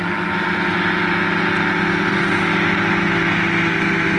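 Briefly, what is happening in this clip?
Powered parachute trike's propeller engine running steadily and growing louder as it comes in.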